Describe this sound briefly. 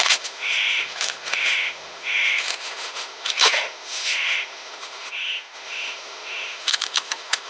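Fresh ears of corn being husked by hand: sharp, irregular tearing and snapping of the green husks.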